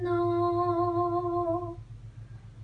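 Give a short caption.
A young girl singing unaccompanied. One note ends and a short note follows.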